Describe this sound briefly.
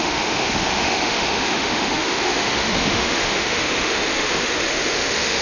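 Dhuandhar Falls on the Narmada river: a wide river plunging over rock ledges, giving a steady, unbroken rush of falling water.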